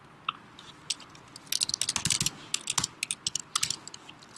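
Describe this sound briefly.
Typing on a computer keyboard.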